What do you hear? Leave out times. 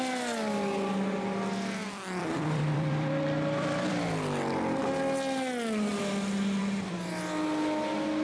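Morgan-Nissan LMP2 prototype's V8 racing engine at speed on track. Its note drops in pitch again and again.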